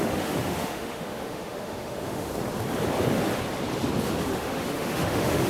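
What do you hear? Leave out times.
Ocean surf breaking on a beach.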